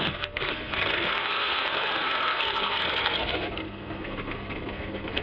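Hole saw in a pillar drill cutting through softwood: a loud, steady cutting noise that stops about three and a half seconds in as the cut finishes. The drill's motor then runs on with a steady hum before the sound drops near the end.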